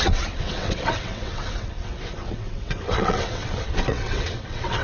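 Slabs being set in place in a grave, giving a few sharp knocks and scrapes against earth and each other.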